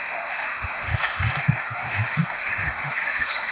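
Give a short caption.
Outdoor ambience of a steady, high, pulsing insect chorus over an even hiss.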